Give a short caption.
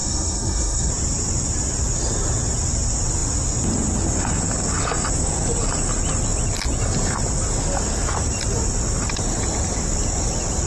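Steady, high-pitched chorus of insects over a low rumble, broken by a few sharp clicks that are the loudest sounds.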